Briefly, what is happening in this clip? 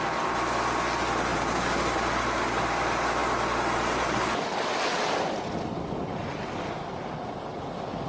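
Steady wind and sea-water noise at sea with a low steady hum underneath.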